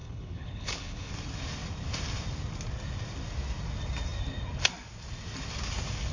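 Leafy branches rustling and crackling as someone pushes through dense bushes. There is a sharp snap about four and a half seconds in, likely a branch breaking, over a steady low rumble.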